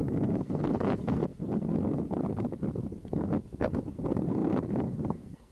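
Wind buffeting a handheld microphone outdoors: a loud, gusty rumble.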